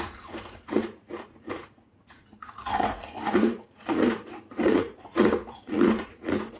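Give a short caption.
Person chewing mouthfuls of crushed ice.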